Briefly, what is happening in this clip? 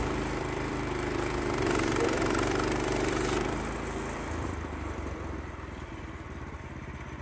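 Bandsaw mill's Kohler gas engine running at speed while its band blade cuts through a live oak log.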